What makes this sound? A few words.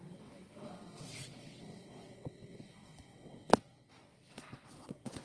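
room ambience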